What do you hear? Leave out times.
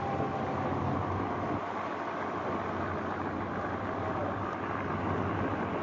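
Steady rush of churning water and engine noise from large river passenger launches, among them the M.V. Prince Sakin, running side by side at speed.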